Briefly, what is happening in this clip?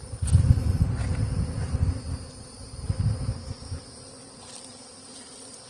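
Honey bee swarm buzzing around the hives, a steady faint hum.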